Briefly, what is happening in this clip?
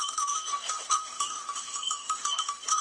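A hunting dog's collar bell rings almost without a break as the dog works through dense bramble, which means it is moving and not on point.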